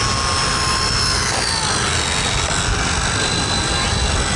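Electric motor and propeller of a Parkzone Typhoon 2 3D RC plane whining in flight. The pitch falls between about one and two seconds in as the throttle comes back for the landing approach, over a low rumble of wind on the microphone.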